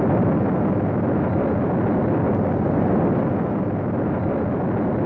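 Rocket engine launch noise: a loud, steady, dense rumble that starts abruptly and holds level.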